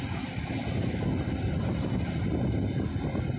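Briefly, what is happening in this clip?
Volvo EC350DL excavator running with a steady low engine and hydraulic hum.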